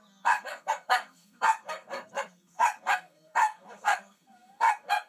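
A Shih Tzu barking insistently: a quick, unbroken run of short, sharp barks, coming in twos and threes at about two to three a second.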